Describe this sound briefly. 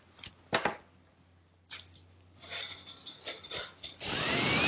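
Power drill driving screws into a wooden blank.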